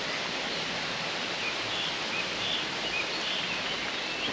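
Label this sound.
waterfall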